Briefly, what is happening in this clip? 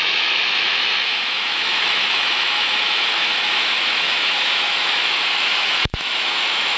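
Steady cockpit noise of a Cessna 172P in flight on approach: the four-cylinder Lycoming engine and propeller running under a dense rushing hiss of airflow.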